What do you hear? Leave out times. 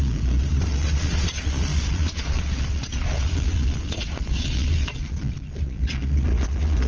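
Whole frogs cooking in a steel wok over a wood fire, sizzling with water added, and a metal spatula stirring them with a few sharp scrapes and clicks against the pan. A steady low rumble runs underneath.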